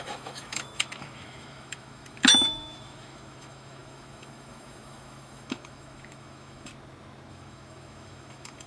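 Metal clicks and clunks as a power steering pump is handled and worked into place in a car's engine bay. One loud, ringing metallic clank comes about two seconds in, and a single knock follows a few seconds later.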